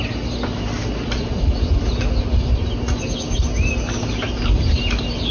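A few light clicks and knocks of a fork and knife on a plate as steak is cut, with scattered faint bird chirps in the background.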